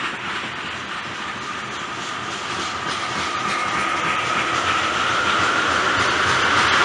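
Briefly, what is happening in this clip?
Freight train tank cars rolling past, their steel wheels clicking over rail joints.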